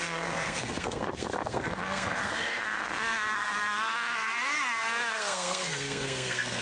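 Sand car's Suzuki GSX-R1000 inline-four motorcycle engine revving hard, its pitch rising and falling repeatedly as the car spins and slides through loose sand. The revs drop lower near the end.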